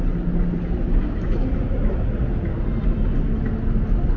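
Steady background din of a busy railway station: a low rumble with faint scattered clicks through it.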